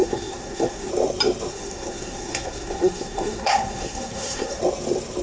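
A metal ladle stirring milk with dudh puli rice-flour dumplings in a stainless-steel pot, making scattered light taps and clinks against the pot. There is a sharper knock about three seconds in, over a faint steady hum.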